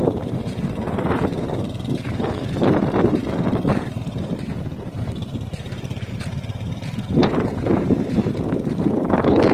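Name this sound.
wind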